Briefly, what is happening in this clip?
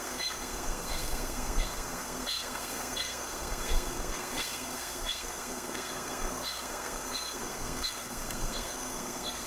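Operating-room sounds: faint, evenly spaced beeps from a patient monitor, with scattered knocks from instruments being handled.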